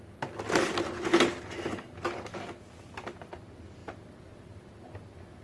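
Clear plastic insert tray of board-game miniatures handled and lifted out of a cardboard box: a quick run of plastic crackles and clicks for about two seconds, then a few lighter clicks.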